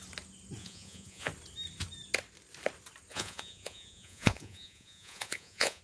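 Irregular strokes of a blade chopping into wood, about a dozen of them, with one much harder blow about four seconds in.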